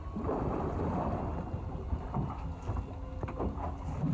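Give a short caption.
Wind rumbling on the microphone aboard a small fishing boat, with water sounds and scattered short knocks.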